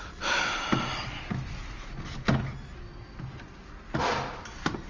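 Parts and tools being handled during a car repair: several sharp knocks and clunks, and two brief scraping rustles, one about half a second in and one about four seconds in.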